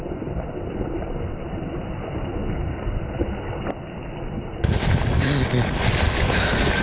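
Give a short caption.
Heavy wind buffeting on the microphone of a camera riding on a fast-moving e-bike off-road, with a faint rising whine from the motor early on as it speeds up and scattered small clicks.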